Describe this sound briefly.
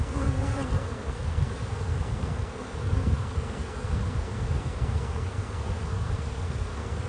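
Honeybees humming steadily around an opened hive whose frames are being worked.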